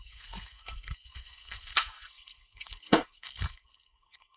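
Handling noise from metal camera shoulder-rig parts being picked up and moved over a wooden table: low rumbling bumps with a few sharp clicks and knocks, the sharpest about two seconds in and again about a second later.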